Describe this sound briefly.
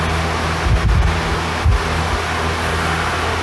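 A drag on a SMOK TFV12 Prince sub-ohm vape tank fitted with an X6 coil.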